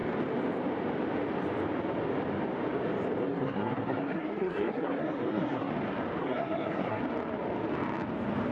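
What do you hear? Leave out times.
Avro Vulcan bomber's four Rolls-Royce Olympus turbojets, a loud steady jet noise as the aircraft flies a display pass.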